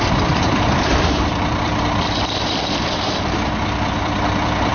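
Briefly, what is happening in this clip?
Crane Carrier (CCC) refuse truck's diesel engine dropping from raised revs to idle as the McNeilus rear loader's packer cycle ends.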